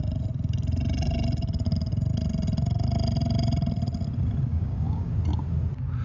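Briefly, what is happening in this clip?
A woman belching at length.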